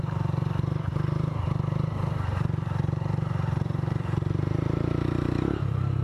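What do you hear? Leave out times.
Motorcycle engine running steadily while riding.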